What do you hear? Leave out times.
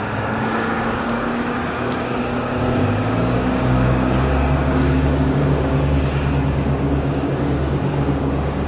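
Motorboat engine running steadily.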